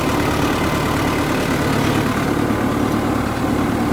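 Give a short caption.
Farm tractor engine running steadily at a constant working speed while it drives a mounted boom sprayer.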